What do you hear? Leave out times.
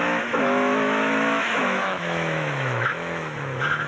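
Engine of a Group H Opel Kadett C slalom car accelerating hard, its pitch climbing.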